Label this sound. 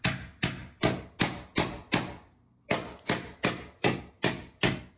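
reciprocating saw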